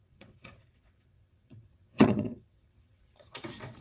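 Light handling clicks, then a single thunk about two seconds in as the thin metal rear IO shield of the Mac Mini is set down on the table. A short scuffle and a sharp click follow near the end.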